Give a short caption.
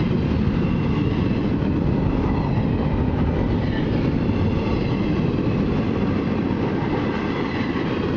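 Long intermodal freight train's cars passing at speed: a steady rumble of steel wheels on rail with clattering from the cars and a faint wavering squeal above it.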